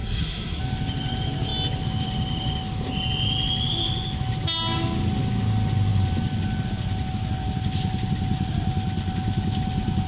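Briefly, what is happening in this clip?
Level-crossing warning alarm sounding one steady tone over the low rumble of idling motorcycles.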